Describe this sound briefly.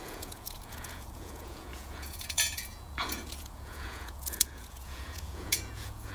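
Dry twigs being snapped and dropped into a small wire-mesh metal stove: a run of irregular sharp cracks and light metallic clinks.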